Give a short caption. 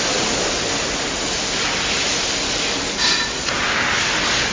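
A steady hiss.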